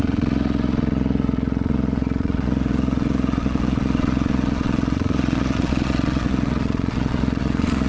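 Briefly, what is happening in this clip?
Dirt bike engine running as it is ridden, its revs rising and falling.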